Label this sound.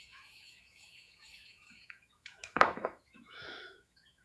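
spray nozzle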